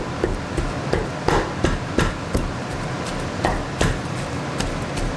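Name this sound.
food mashing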